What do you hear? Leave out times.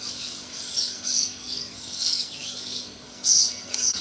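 Many birds chirping and calling in quick, repeated short notes, over the steady low hum of an air-conditioning unit.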